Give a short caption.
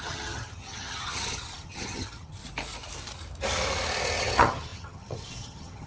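A resin hand float rubbing across the wet concrete surface of a countertop as it is finished.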